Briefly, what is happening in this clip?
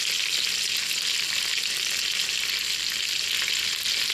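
Onion, garlic, ginger and lemongrass frying in oil in an aluminium pot: a steady sizzle that carries on as raw chicken pieces go in.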